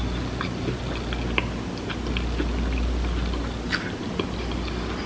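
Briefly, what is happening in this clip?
A person chewing a mouthful of crunchy hot honey fried fish, with scattered small crunches and mouth clicks.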